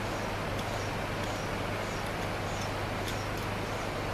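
A few faint light ticks, the clearest just after the start, over a steady background hiss: a lid-lifter tool tapping on a cast-iron Dutch oven to knock the gray ash off its charcoal briquettes, which the cook believes lets more heat out.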